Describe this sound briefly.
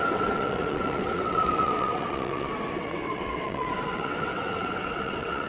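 Bombardier R179 subway train pulling into an underground station.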